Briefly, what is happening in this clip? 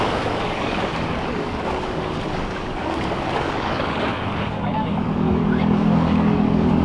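Boat motor running under a steady wash of wind on the microphone and moving water.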